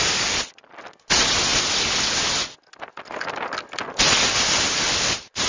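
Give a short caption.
Electric chainsaw in a homemade chainsaw-mill jig, run in four short bursts that start and stop abruptly, heard as a harsh, even hiss with no clear motor pitch. Scattered knocks and clatter of handling the jig and wood come before the first burst.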